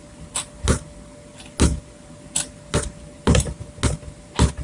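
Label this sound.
clicks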